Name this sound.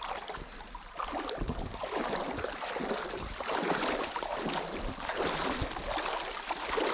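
wading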